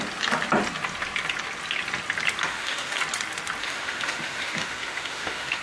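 Bone-in chicken drumsticks coated for karaage shallow-frying in a little oil in a frying pan: a steady sizzle full of small crackling pops. A few sharper clicks, the strongest about half a second in, come as tongs shift the pieces.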